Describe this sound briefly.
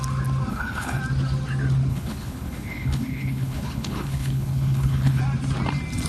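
A Doberman digging in dry, stony dirt with its front paws: faint, quick, irregular scraping and scuffing of claws and scattering soil.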